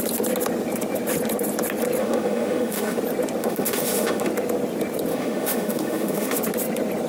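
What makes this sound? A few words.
stylus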